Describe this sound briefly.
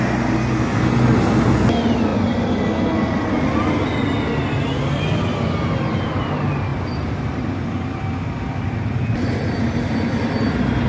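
Double-decker buses and cars driving past on a road.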